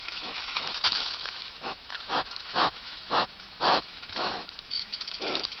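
Wild boar sniffing at the ground close to the microphone: a run of short, breathy sniffs about two a second, loudest near the middle.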